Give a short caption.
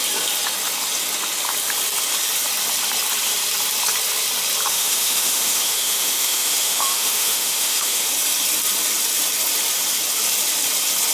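Pork belly frying on a griddle pan over a gas flame.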